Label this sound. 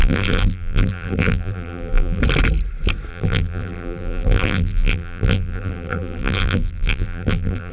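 rowing boat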